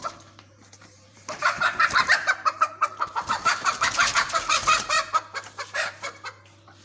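A hen squawking loudly in a rapid, frantic run while a child grabs and holds it by hand. The outburst starts about one and a half seconds in and dies away after about six seconds.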